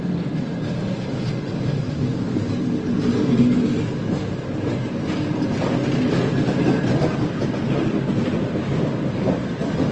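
Aeroexpress electric train pulling into the platform and running past close by, loudest about three and a half seconds in. The sound drops out briefly near the end at an edit.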